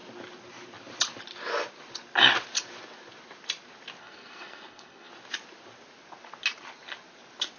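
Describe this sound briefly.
A person chewing and biting food close to the microphone: wet mouth sounds and many sharp lip and tongue clicks.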